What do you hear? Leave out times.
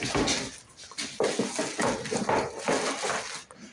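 Plastic packaging rustling and crinkling as metal shelf pieces are unwrapped, with occasional light metal clinks.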